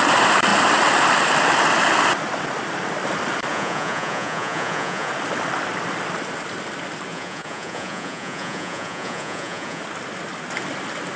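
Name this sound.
stream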